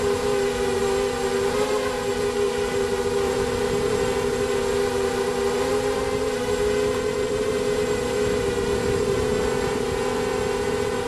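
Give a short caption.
Emax Nighthawk 250 quadcopter's four brushless motors and propellers whining at flight speed, heard from the onboard camera, with a steady pitch that dips and rises slightly as the throttle changes.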